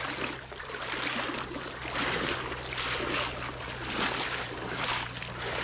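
Small pike thrashing at the water's surface as it is reeled in on a light spinning rod, splashing irregularly throughout.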